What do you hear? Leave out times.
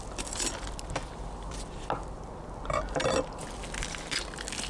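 A knife carving a whole roasted lamb on a wooden board: the crisp crust crackling, meat and joints tearing apart, and the blade scraping and knocking on the board.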